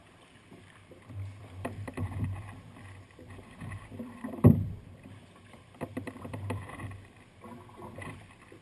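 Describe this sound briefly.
Sea kayak paddling inside a sea cave.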